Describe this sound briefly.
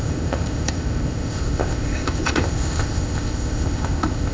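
Scattered plastic clicks and knocks as an embroidery hoop holding shirt fabric is handled and fitted onto a sewing and embroidery machine that is switched off.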